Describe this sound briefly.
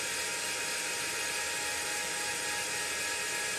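Small electric motor whining steadily as it drives a hanging light sculpture's coil.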